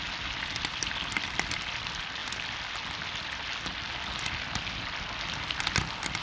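Thick bone-in beef chop sizzling on a hot barbecue grill: a steady hiss with frequent small pops and crackles of spitting fat.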